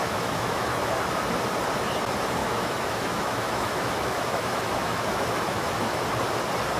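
Small fast-flowing stream rushing over rocks: a steady, unbroken rush of water.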